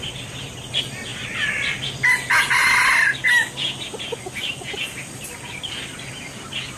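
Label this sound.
rooster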